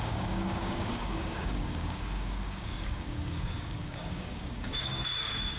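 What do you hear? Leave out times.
Food sizzling on a dome-shaped tabletop barbecue grill, with chopsticks clinking against dishes.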